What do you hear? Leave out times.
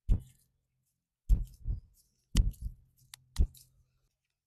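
A handful of dull thumps at uneven intervals, the sound of hands slapping and working on a forearm and hand during a massage.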